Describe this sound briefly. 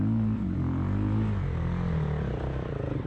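Dirt bike engine revving, its pitch rising and falling.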